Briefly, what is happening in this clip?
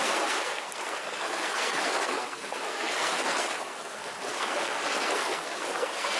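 Calm ocean waves washing on a shore.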